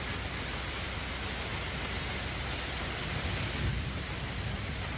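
Heavy rain mixed with hail pouring down in a storm, a steady dense hiss with a low rumble underneath.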